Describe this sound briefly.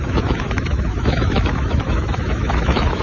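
Wind buffeting the phone's microphone over the low rumble of a moving vehicle being ridden on top of, with a few louder gusts.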